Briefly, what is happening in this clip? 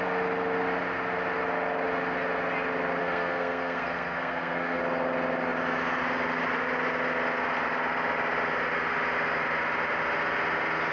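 Heavy diesel engines running steadily, a drone whose tones slowly rise and fall in pitch as an engine revs up and down.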